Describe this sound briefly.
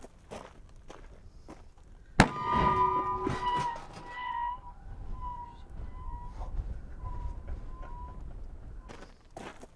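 Black-powder bowling ball cannon fired with a 2.2-ounce charge.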